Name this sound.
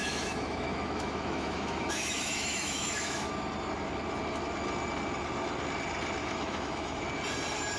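freight train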